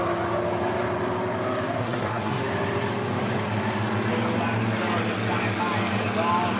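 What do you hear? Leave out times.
Small short-track stock cars racing around an asphalt oval, their engines running hard and rising and falling in pitch as they lap.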